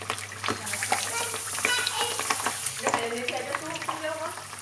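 Pork belly frying skin-side down in deep hot oil: a steady sizzle broken by frequent sharp pops and crackles as the skin blisters and puffs.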